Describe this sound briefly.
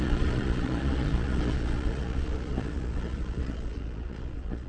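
Restored 1912 wooden streetcar, Edmonton car #33, rumbling along its rails as it pulls away.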